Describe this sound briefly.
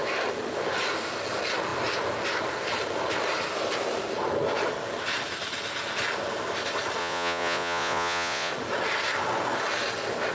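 Pet grooming blower running, its air rushing out of a corrugated hose onto a cat's fur as a steady loud hiss, with frequent short surges in loudness.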